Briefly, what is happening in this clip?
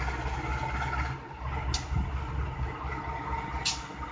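KAI CC 206 diesel-electric locomotive moving slowly past, its engine a steady low rumble with a faint whine. Four sharp clacks are heard as its wheels cross rail joints.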